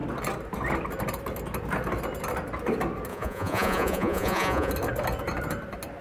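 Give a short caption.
Budgerigars in a wire cage: dense, rattly clicking chatter and wing flutters.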